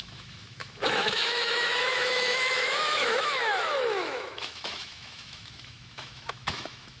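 Husqvarna 540i battery chainsaw running at full speed with a steady electric whine for about three seconds, then winding down in a falling whine once the trigger is released. A few sharp knocks follow.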